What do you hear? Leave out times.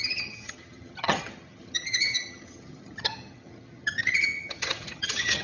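Capuchin monkey giving repeated short, high squeaky chirps.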